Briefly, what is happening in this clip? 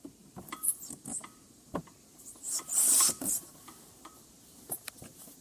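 Small knocks and clicks as a child climbs a plastic slide's ladder.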